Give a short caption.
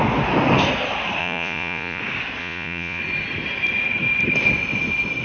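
Freight train rolling past.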